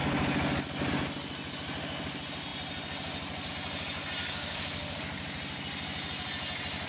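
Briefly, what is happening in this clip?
Band sawmill running steadily with an engine-like hum while its blade cuts through a log.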